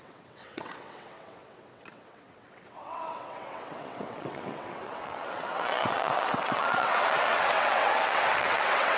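Tennis ball struck by rackets on a grass court: a sharp serve hit, then two more hits about a second apart. Then the crowd exclaims and breaks into applause and cheering for the winning shot, swelling from about five and a half seconds in.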